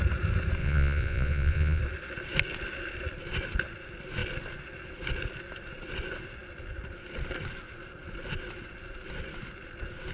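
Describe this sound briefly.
Drift trike rolling fast downhill on asphalt: a steady rolling rumble from its hard plastic-sleeved wheels, with a faint steady whine, and frequent clicks and rattles as the frame goes over bumps.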